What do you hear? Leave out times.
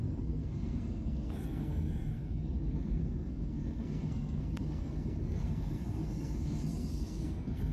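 Double-stack intermodal freight train rolling past, its well cars making a steady rumble of wheels on rail.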